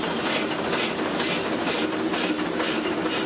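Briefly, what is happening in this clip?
Cab of an oil-fired Shay geared steam locomotive under way: steady mechanical rumble and hiss.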